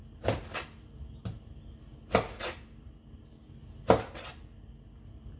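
Kitchen knife slicing a tomato on a plastic cutting board: about eight separate knocks of the blade meeting the board, unevenly spaced and sometimes in quick pairs.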